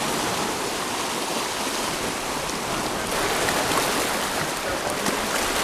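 Steady rushing wash of ocean surf breaking along the shoreline, growing a little louder near the end.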